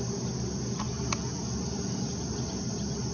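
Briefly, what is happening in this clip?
Steady low drone of the cruise ship's diesel engines as it heads out, under a constant high buzz of cicadas.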